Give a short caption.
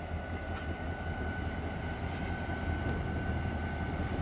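Diesel locomotive running as it moves slowly away.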